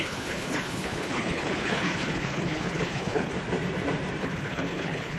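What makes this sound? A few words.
steam locomotive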